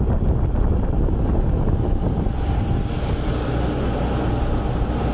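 DRASH trailer's diesel generator and 12-ton Trane package unit running under load in cooling mode, with compressor, condenser fan and supply blower on: a steady, loud machinery drone. About two and a half seconds in, a rush of air from the blower outlet grows stronger.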